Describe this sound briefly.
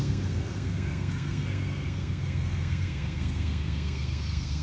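Steady low background rumble with no distinct sound event.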